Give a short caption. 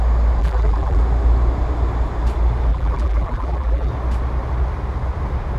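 Steady rushing of a shallow river running over stones, with a deep rumble underneath and a few faint clicks.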